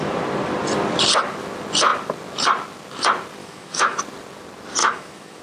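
Chef's knife slicing through an onion onto a plastic cutting board: a steady run of crisp cuts, about one every two-thirds of a second, beginning about a second in.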